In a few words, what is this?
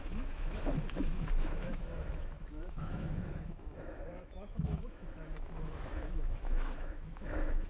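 wind noise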